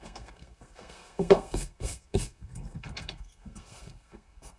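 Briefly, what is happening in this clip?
Rustling, shuffling and knocking of movement at a desk.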